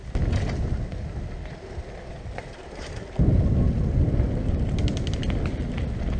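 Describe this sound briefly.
Wind buffeting the microphone of a camera on a moving mountain bike, over tyre rumble on dirt trail and stone paths, rising and falling in surges, with occasional sharp rattles and clicks from the bike.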